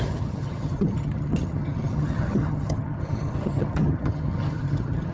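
Several sharp knocks inside a small fishing boat, the loudest a double knock about four seconds in, over a steady rush of wind.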